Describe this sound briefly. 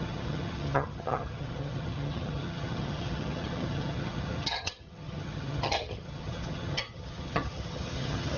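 Chopped red and green peppers tipped into a stainless steel saucepan of frying onions and spices, sizzling steadily, with a handful of sharp knocks as they go in and are stirred with a wooden spoon.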